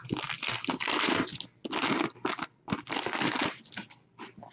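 Foil wrapper of a 2016-17 Artifacts hockey card pack being torn open and crinkled in a run of rustling bursts for about four seconds, then a few light ticks near the end.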